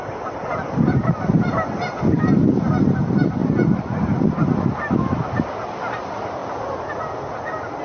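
Canada geese honking, with loud gusts of wind buffeting the microphone through the first half.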